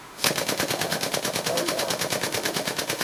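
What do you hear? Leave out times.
Air-over-hydraulic pump of a homemade broach press pumping with a rapid, even pulse, driving the ram down to push a keyway broach through a bead roller die blank.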